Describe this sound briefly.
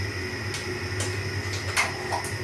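Scattered sharp clicks and knocks of hard plastic and metal air-conditioner parts being handled and set down.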